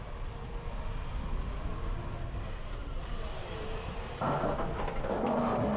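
Cat 340F hydraulic excavator's diesel engine running with a steady low rumble, growing louder and fuller about four and a half seconds in as the machine works under load.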